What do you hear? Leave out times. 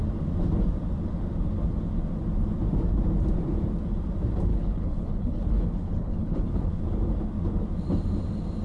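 Onboard running sound of a KiHa 40 1700-series diesel railcar under way: a steady low rumble of diesel engine and wheels on rail, with a few faint clicks of wheels over rail joints.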